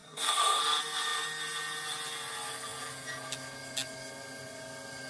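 Wood lathe running with sandpaper held against the spinning wooden spindle: a hissing rub over the lathe motor's steady whine, loudest as the sanding starts about half a second in, with two short clicks near the middle.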